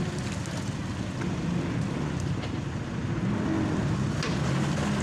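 Low vehicle engine rumble, with one sharp click about four and a half seconds in.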